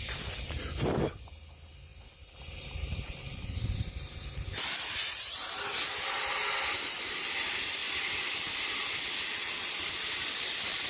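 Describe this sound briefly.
Pressure-pot sandblaster nozzle blasting abrasive against a steel truck fender.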